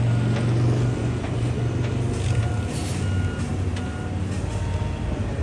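Concrete mixer truck's diesel engine running steadily while its reversing alarm beeps repeatedly, about every two-thirds of a second, with a short hiss of air about two and a half seconds in.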